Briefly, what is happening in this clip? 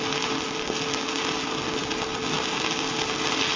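Stick-welding arc burning steadily as a Blue Demon ESt (Castarc) nickel-free cast iron electrode runs a bead on cast iron, with a steady hum underneath.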